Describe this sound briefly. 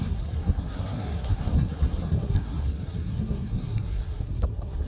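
Wind buffeting an action-camera microphone over the rumble and rattle of a mountain bike's tyres on a dry dirt trail at speed.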